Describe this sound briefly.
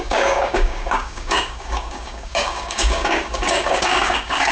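Loose metal screws clinking and rattling as they are handled, an uneven scatter of light clicks with rustling.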